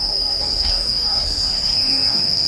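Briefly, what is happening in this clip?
Rural outdoor ambience.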